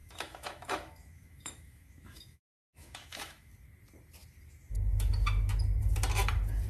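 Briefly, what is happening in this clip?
Wrenches clinking and ticking against metal in scattered small clicks while the rear axle nut and brake rod fittings of a Suzuki DR200 dirt bike are loosened.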